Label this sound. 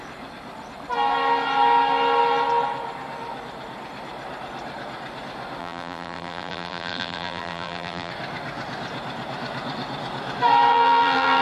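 diesel locomotive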